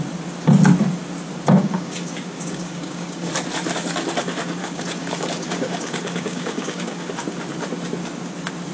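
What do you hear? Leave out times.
Kitchen handling sounds.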